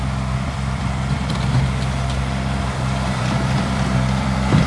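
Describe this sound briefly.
Bobcat 463 skid-steer loader's diesel engine running steadily as it pushes snow, growing gradually louder as the machine comes closer.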